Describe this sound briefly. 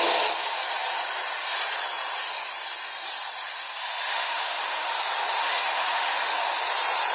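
T-72 tank's diesel engine running under load as it climbs out of a ditch, heard as a thin, hissing noise on an old recording.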